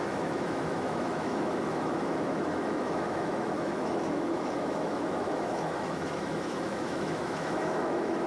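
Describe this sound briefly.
SRN4 cross-Channel hovercraft heard from inside its flight deck, its four Rolls-Royce Marine Proteus gas turbines, propellers and lift fans running together as a loud, steady noise with a faint high whine, while the craft moves across the concrete hoverpad.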